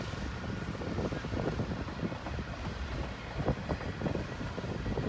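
Freight cars of a long mixed manifest train rolling past: steel wheels rumbling on the rails, with irregular clacks and knocks from the wheels and cars.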